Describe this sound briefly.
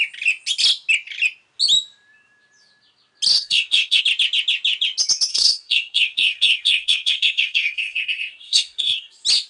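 Orange-headed thrush singing.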